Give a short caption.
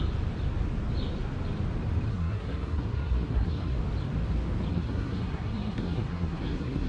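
Steady low rumble of outdoor background noise.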